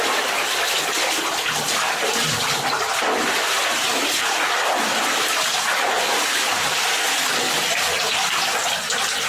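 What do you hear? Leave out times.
Pool water churning and splashing around a swimmer: a steady rush of water with uneven surges.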